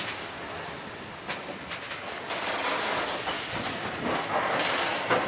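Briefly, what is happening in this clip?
Freight train of bulk silo and tank wagons rolling past close by: continuous wheel-on-rail rumble and clatter, broken by irregular sharp knocks as the wheels pass rail joints.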